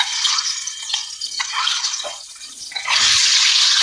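Spice-coated boiled eggs sizzling and crackling in hot mustard oil in a wok, with scattered pops. The sizzle dips briefly a little past two seconds in, then swells loud about three seconds in.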